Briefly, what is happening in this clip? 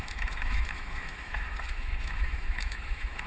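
Mountain bike riding fast down a dirt singletrack, heard from a helmet-mounted camera: wind rumbling on the microphone, tyres rolling over dirt and dry leaves, and the bike rattling over bumps.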